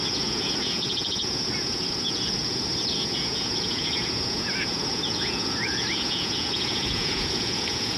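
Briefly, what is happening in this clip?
Steady high-pitched insect chorus droning without a break.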